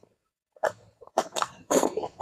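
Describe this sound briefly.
A man's mouth sounds while eating by hand.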